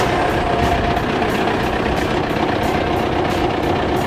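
Heavy diesel trailer truck's engine idling steadily, heard close beside the cab.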